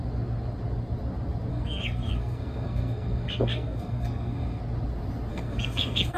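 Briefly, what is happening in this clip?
Ducklings peeping.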